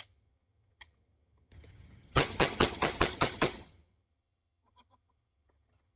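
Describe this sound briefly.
Sulun Tac-12 shotgun firing.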